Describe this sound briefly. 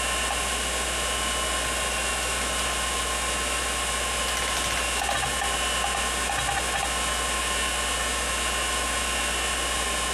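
IBM 0665-53 MFM hard drive running.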